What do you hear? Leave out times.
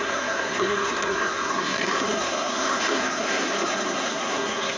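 Endever Sigma 95 slow auger juicer running steadily with a whine, its auger crushing carrots.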